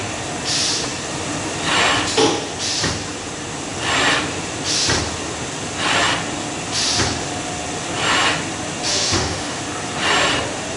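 A machine running in a steady rhythm, with a noisy whooshing stroke repeating about once a second over a continuous mechanical background.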